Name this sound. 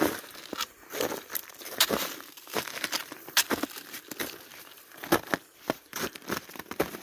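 footsteps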